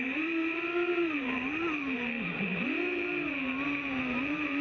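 Brushless 2206 2400KV motors of a 5-inch FPV racing quadcopter whining as heard from its onboard camera, the pitch rising and falling with the throttle. About halfway through the whine drops sharply and then climbs back, over a steady high hiss of propellers and rushing air.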